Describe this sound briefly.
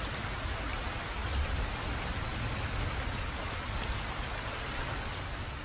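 Steady rain falling, with a low rumble underneath.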